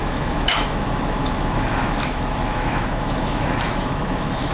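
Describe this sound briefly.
Steady cabin rumble of a diesel railcar heard from inside.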